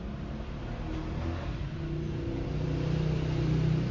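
A motor vehicle engine running, a steady low hum that grows louder toward the end.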